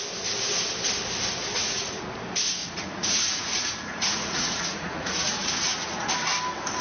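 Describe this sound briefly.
Aluminium foil crinkling and rustling as a rack of ribs is wrapped in it, over a steady low engine hum.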